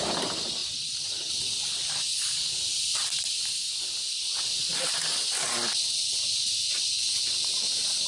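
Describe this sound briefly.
Steady high-pitched drone of insects, with scattered sharp snaps and rustles as banana leaves are cut with a knife and handled.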